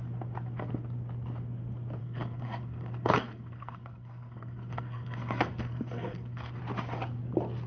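Cardboard trading-card blaster box being opened by hand and its wrapped card packs slid out: rustling and crinkling with a few sharp snaps, the loudest about three seconds in.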